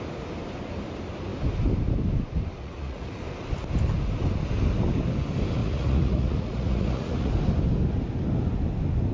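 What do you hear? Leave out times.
Wind buffeting the microphone over the steady wash of sea waves.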